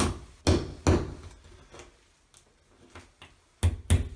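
Claw hammer tapping a drywall anchor into drywall: four sharp taps, the third and fourth the loudest, then a pause of about two and a half seconds, then four quicker taps.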